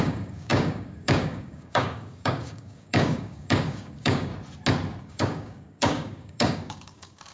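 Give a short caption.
Handsaw cutting through a papaya trunk.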